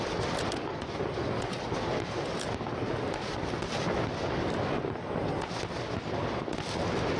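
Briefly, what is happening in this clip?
Water star mine fireworks.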